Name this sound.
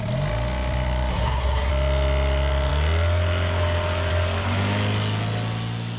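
boat engine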